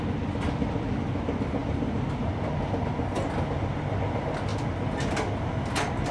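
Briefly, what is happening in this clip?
Inside a diesel passenger train running at speed: a steady low rumble of wheels on the rails.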